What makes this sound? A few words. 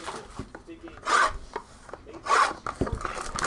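plastic wrapper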